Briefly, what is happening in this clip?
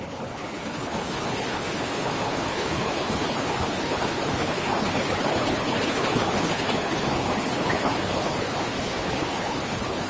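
Mountain river rushing over and between large granite boulders in rapids.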